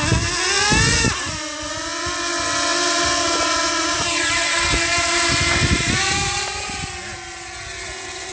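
A DJI Mini 2 drone's propellers spin up at takeoff with a rising whine, then settle into a steady whine as it lifts off and climbs. The whine fades over the last couple of seconds.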